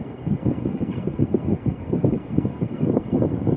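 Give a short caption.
Road and engine noise heard from inside a moving car.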